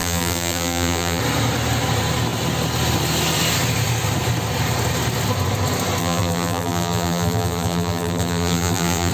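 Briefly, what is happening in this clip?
Auto-rickshaw engine running steadily as it drives along, heard from inside the open passenger cab, with a constant hum and road and wind noise over it.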